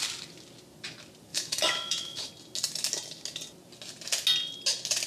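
Scissors cutting dried Kashmiri chillies over a stainless-steel mixer-grinder jar: a handful of irregular snips and metallic clinks. The loudest, about two seconds in, rings briefly like struck steel.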